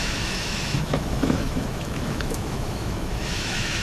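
Breath blown through a drinking straw onto wet acrylic paint: a soft airy hiss at the very start and again near the end, with a few faint clicks between.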